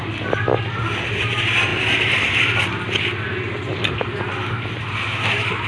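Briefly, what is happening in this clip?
Steady low hum and room noise.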